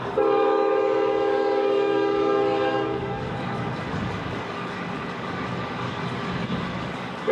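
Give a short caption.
Union Pacific diesel locomotive's air horn sounding five blasts for the grade crossing.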